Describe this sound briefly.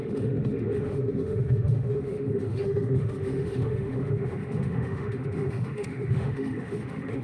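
An engine running steadily: a low rumble with a constant hum on top.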